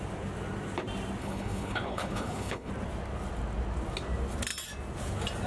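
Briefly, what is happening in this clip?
Plastic blender jars, lids and utensils handled on a counter.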